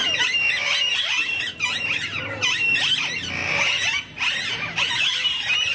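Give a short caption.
A large flock of Alexandrine parakeets squawking over one another in a dense, high-pitched chorus.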